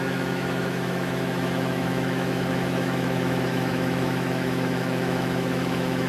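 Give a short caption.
Quicksilver ultralight's engine and pusher propeller running steadily at cruise in flight, over a steady hiss of rushing air.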